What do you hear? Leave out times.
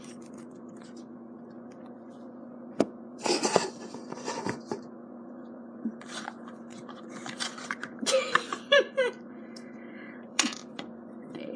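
Scattered sharp clicks and short scrapes of hard plastic building-block toy parts being handled: the flame piece is pulled from the Mega Construx dragon figure's mouth and set down on a wooden tabletop. A steady low hum runs underneath.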